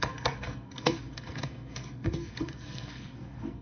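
About half a dozen light, irregular clicks and taps, the loudest about a second in, as small objects are handled on a kitchen counter.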